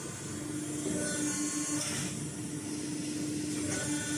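CNC hydraulic press brake running: its hydraulic pump and motor give a steady hum with a constant low tone over a mechanical rumble. A higher whine comes in about a second in and again near the end.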